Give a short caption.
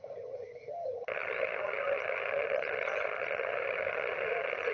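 Voice of a distant amateur station on the 7 MHz (40 m) band, received on single sideband and heard through a Yaesu portable transceiver's speaker: thin, narrow-band speech over band noise.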